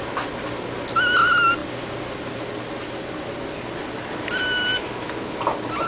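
Bluepoint bicolor ragdoll kitten meowing: three short, high-pitched mews, the first about a second in and the other two near the end.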